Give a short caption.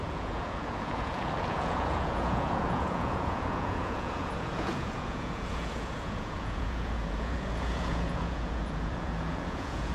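Road traffic: vehicles passing close by.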